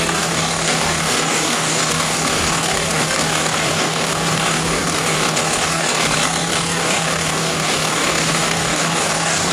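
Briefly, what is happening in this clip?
Quadcopter's electric motors and propellers heard from on board in flight.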